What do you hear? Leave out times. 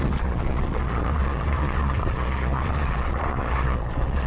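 Wind rushing over the microphone and mountain bike tyres rumbling on a dry dirt trail, with many small knocks and rattles from the bike as it rides over bumps.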